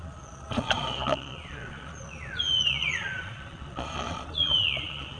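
A string of high, whistle-like animal calls, each sliding quickly downward in pitch, about half a dozen in all, the loudest near the middle. A few short clicks or rustles come between them.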